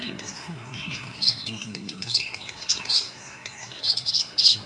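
Small songbirds chirping in short, repeated notes, sparse at first and coming faster and louder in the last second or so. The birds at the nest box are tree swallows and a sparrow contesting it.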